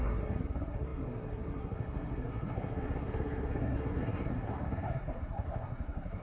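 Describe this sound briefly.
Honda CRF300L's single-cylinder engine running as the dual-sport motorcycle rides slowly along a muddy road, with a rapid even pulse.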